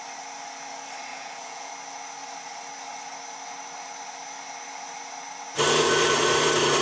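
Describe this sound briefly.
KitchenAid stand mixer running steadily, its paddle creaming butter, sugar and grated almond paste in the steel bowl.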